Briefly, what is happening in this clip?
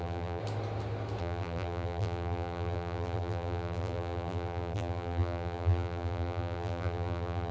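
A steady low mechanical hum from a running household appliance, with faint scattered clicks of food being handled and eaten.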